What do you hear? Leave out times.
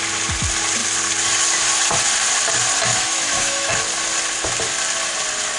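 Shredded vegetables and pork sizzling in a nonstick wok just after water is added, with a spatula stirring and knocking against the pan about half a dozen times.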